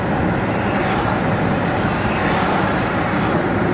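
Steady in-cabin sound of a 2016 BMW 750i xDrive's V8 running gently at low speed under road and tyre noise, even in level throughout.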